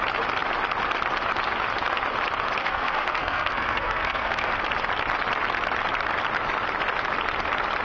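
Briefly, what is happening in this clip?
A large crowd applauding, a long steady round of clapping at the close of a speech.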